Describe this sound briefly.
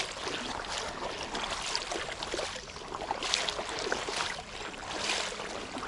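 Wading through a creek.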